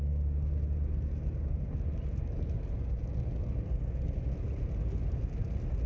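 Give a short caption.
Car engine running steadily while driving, with tyre and road noise.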